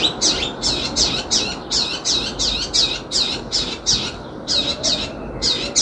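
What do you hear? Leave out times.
Small birds chirping outdoors: a fast, steady run of high, short chirps that goes on without a break.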